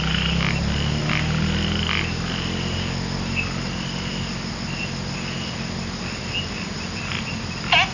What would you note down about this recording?
Frogs chirping, Wetland, Zoom H2n MS+XY